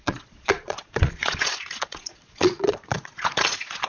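Clear slime being stretched and pressed by hand, giving irregular sticky crackles and pops.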